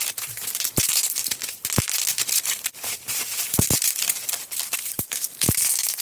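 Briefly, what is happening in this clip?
Plastic bubble-wrap packaging crinkling and tearing as it is pulled open by hand, with scattered sharp clicks.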